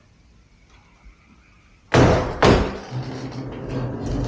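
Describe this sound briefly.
Wooden interior doors being swung open and shut, with latch clicks, light knocks and rattles and several sharp bangs.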